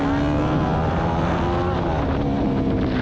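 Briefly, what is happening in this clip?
Motorcycle engine running under way.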